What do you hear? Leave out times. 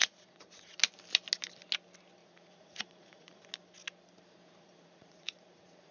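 Thin clear plastic candy moulds being handled, pressed and flexed, giving scattered sharp clicks and crinkles as soft candy is pushed in and popped out.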